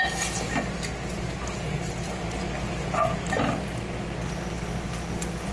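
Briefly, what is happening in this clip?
A wooden spoon stirring urad dal in an aluminium pot, with scattered light knocks against the pot.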